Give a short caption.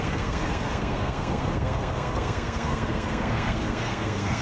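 Racing kart engine running hard, heard from the driver's seat under a steady rush of wind and road noise. The engine note slides up and down a little as the kart goes through the corners.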